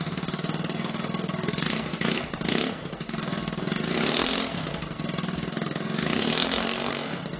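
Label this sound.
scooter engine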